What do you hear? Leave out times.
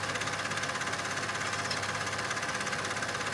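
A steady mechanical running noise with a fast, even clatter and a low hum, unchanging in level or pitch throughout.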